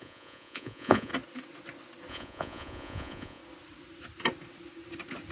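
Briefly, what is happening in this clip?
Scattered clicks and knocks of a clamp and a plywood board being handled and set against a steel grain bin, over a faint steady hum.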